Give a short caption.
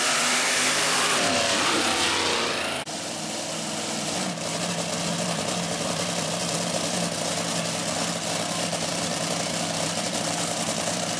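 Off-road race trucks on a dirt drag strip.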